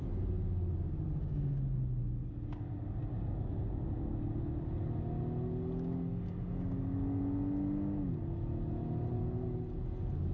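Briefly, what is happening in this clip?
BMW M135i F40's turbocharged four-cylinder engine, heard from inside the cabin, pulling hard with its pitch climbing steadily.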